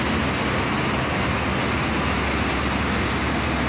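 Steady road traffic noise: a constant low rumble and hiss with no distinct events.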